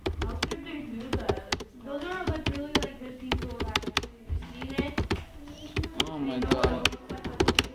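Computer keyboard keys being typed in quick, uneven strokes at about 40 words a minute, a steady patter of clicks.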